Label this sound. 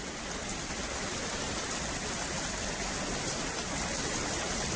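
rain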